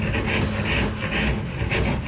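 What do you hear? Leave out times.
Wood chisel paring thin shavings off a halving joint by hand, a run of short scraping strokes at an uneven pace. It is a fine adjustment, taking down a part that sits slightly high so the joint comes flush.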